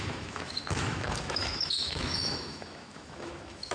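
A basketball bouncing a few times on a wooden gym floor, with short high sneaker squeaks about two seconds in.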